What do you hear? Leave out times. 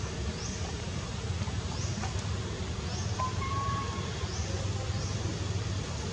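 Steady low outdoor background rumble.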